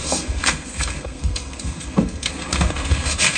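Kitchen knife scraping and rubbing against the rough skin of a large yam as it is peeled, with short scratches and taps that come thicker near the end.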